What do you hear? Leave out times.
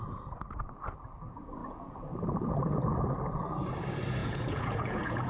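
Scuba diver breathing through a regulator, heard underwater.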